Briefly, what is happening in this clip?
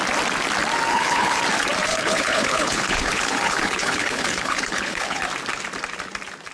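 Audience applauding, with a few voices cheering over the clapping.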